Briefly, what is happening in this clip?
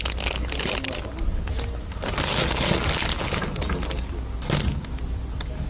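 Thin plastic bags and the plastic wrap of a pack of toilet rolls crinkling and rustling in irregular bursts as a cat scrambles among them and the pack is shifted about.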